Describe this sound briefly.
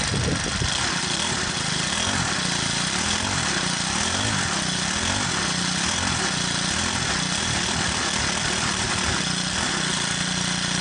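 Troy-Bilt lawn edger's small gas engine running after a cold start.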